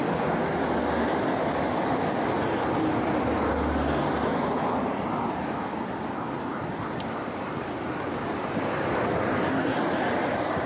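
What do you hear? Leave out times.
Road traffic.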